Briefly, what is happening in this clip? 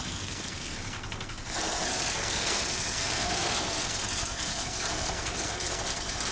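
Small single-cylinder diesel engine starting up.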